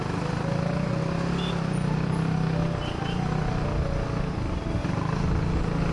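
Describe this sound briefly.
Yamaha R15 V3's 155 cc single-cylinder engine running steadily under way in first gear, with no misfiring or cutting out.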